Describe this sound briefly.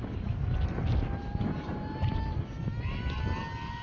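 Wind buffeting an outdoor camera microphone.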